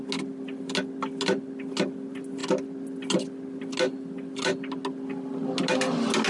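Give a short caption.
A kitchen knife slicing cooked pork belly.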